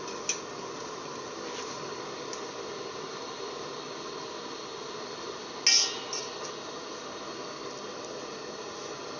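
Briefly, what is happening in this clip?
Kitchen cookware and utensils clinking a few times over a steady hiss.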